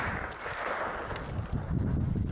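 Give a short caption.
Gunfire in a firefight, the shots echoing off the hills.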